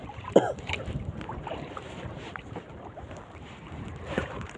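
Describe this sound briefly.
Wind buffeting the microphone over water moving around a small fishing boat, with scattered knocks on the boat.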